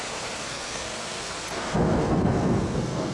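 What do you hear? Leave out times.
Thunderstorm: steady heavy rain with several low rolls of thunder.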